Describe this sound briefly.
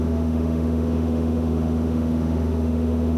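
Van's RV6A light aircraft's piston engine and propeller giving a steady, unchanging drone in the cockpit during departure.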